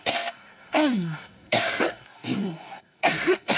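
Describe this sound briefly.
A woman coughing repeatedly over a telephone line: a fit of about eight short coughs in quick succession, some with a falling voiced tone.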